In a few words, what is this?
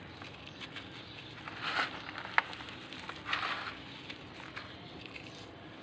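crumbling clumps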